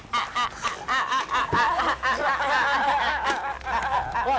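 Several teenage boys laughing hard together, in quick rising-and-falling peals. A steady low hum comes in about two seconds in.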